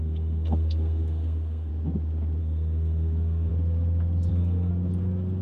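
Car running on the road, heard inside the cabin: a steady low drone with a few light ticks over it.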